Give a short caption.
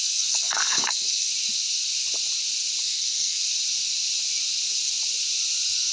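Steady high-pitched drone of insects, with a few scattered light knocks and scuffs on stony ground.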